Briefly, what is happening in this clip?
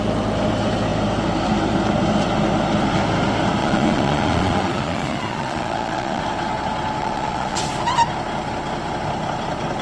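Caterpillar 3406B inline-six turbo diesel of a 1987 Peterbilt 379 semi tractor pulling away slowly. Its note fades as the truck moves off and grows louder again as it comes back.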